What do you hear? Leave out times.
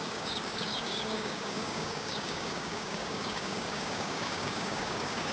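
Steady rushing of a waterfall with a faint hum and a few short high bird chirps.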